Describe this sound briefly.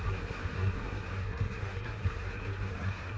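Yamaha FZ6R's 600 cc inline-four engine running steadily while the motorcycle cruises, mixed with road and rushing-air noise.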